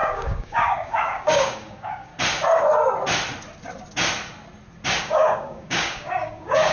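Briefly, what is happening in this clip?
A dog barking repeatedly.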